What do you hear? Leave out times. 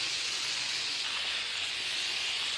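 Garden hose spray hissing steadily as the water stream hits an air-conditioner condenser coil, rinsing the coil cleaner out of the fins.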